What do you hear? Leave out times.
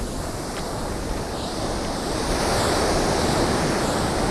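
Rough ocean surf breaking on the shore.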